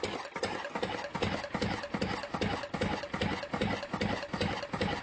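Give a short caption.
Lister CS single-cylinder slow-speed diesel stationary engine running, its firing strokes coming as a fast, even beat of knocks.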